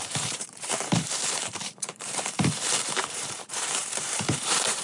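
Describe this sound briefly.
Clear plastic bag crinkling and rustling as it is pulled and crumpled off a plush toy kitten.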